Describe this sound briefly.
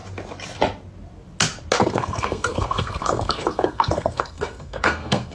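Water poured from a plastic bottle into a drinking glass.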